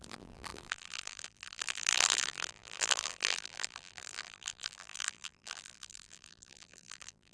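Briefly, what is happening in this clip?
Aluminium foil crinkling and crackling in irregular bursts as a foil food packet is handled and opened.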